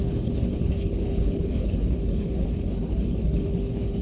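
Loud, steady low rumble in the cabin of an Airbus A320-214 rolling along the runway after touchdown, ground spoilers up, with a steady mid-pitched hum running through it.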